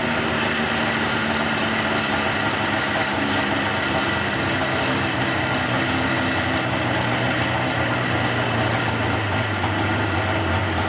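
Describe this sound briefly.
1976 Arctic Cat Pantera 5000 snowmobile's two-stroke engine running steadily with its air box off, just revived after years in storage and running well.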